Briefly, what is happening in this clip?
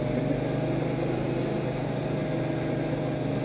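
Steady cabin noise inside a moving Bugatti Veyron: the W16 engine drones at a constant cruise together with road noise, with no revving or gear changes.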